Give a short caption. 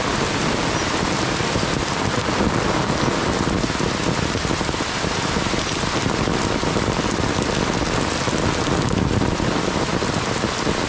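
Heavy monsoon rain falling steadily on leaves and a wet brick path.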